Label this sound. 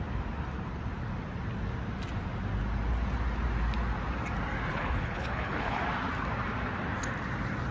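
traffic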